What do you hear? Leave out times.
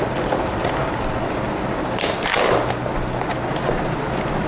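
Packing tape being ripped off a cardboard shipping box in several short tearing pulls.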